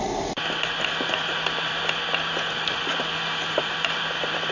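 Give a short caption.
Kitchen knife cutting new potatoes and tapping against a cutting board.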